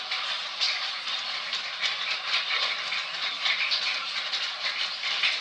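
Steady hissing background noise with a faint crackle and no clear pitch or rhythm.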